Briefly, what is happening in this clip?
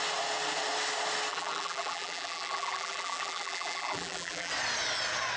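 A few knocks and clinks as steel and the saw are handled.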